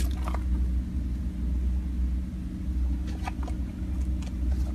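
A steady low mechanical hum, with a few faint ticks about three and a half seconds in and near the end.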